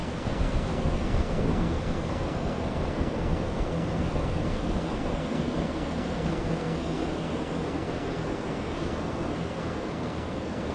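Flood-drying equipment, several air movers and a dehumidifier, running together: a loud, steady rush of air over a low hum. The sound swells briefly about half a second in.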